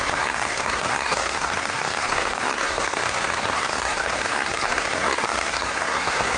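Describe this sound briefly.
Heavy monsoon rain falling steadily, a dense hiss of countless drops splashing on water and ground.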